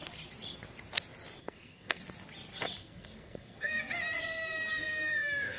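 A single drawn-out animal call, about two seconds long, starting a little past the middle, holding a near-steady pitch and dropping away at its end. A few sharp clicks come before it.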